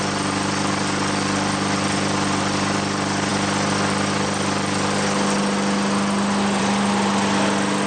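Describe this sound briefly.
Walk-behind lawnmower's small single-cylinder engine starting on its first cold start with a newly replaced ignition coil module, a sign that spark is restored.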